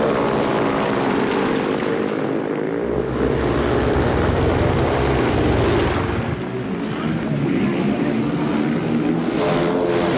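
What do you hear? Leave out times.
Speedway motorcycles racing, their single-cylinder methanol engines running hard with the pitch rising and falling as they slide through a turn.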